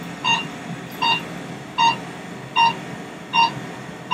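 Secret RF fractional microneedling system beeping with each radio-frequency pulse as the handpiece is pressed along the neck: a short, high beep about every three-quarters of a second, seven in all.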